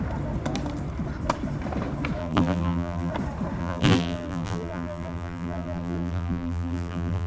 lippstadt, skateboarders
skateboard training area.
recorded june 23rd, 2008.
project: "hasenbrot - a private sound diary"